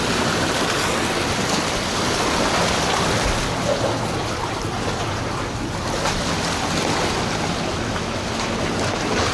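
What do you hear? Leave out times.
Small sea waves washing and splashing against the boulders of a rock breakwater, a steady rush of surf that swells and eases.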